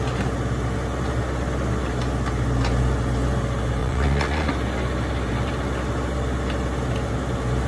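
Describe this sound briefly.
Caterpillar 426F backhoe loader's diesel engine running steadily, with a few short sharp knocks now and then.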